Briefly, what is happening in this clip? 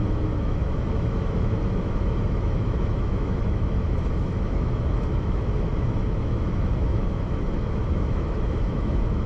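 Steady road noise of a car at highway speed, heard from inside the cabin: a constant low rumble of tyres and engine with no breaks.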